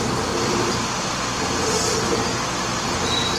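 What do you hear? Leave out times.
Vertical milling machine running.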